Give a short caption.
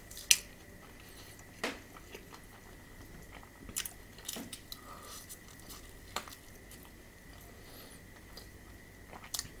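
Close-miked crackling of KFC Hot & Crispy fried chicken being torn apart by hand and chewed: scattered sharp crunches of the fried coating.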